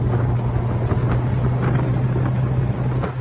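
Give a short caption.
Fishing boat's engine running steadily underway, a loud low drone, with wind on the microphone.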